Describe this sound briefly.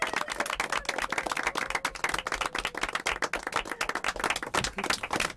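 A small group of people applauding, many hands clapping quickly and unevenly, loud throughout.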